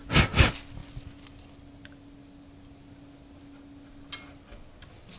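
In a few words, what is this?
workbench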